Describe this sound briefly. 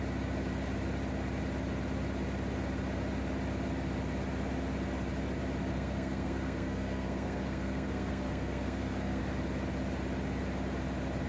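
Van's RV-7A light aircraft's piston engine and propeller droning steadily in flight.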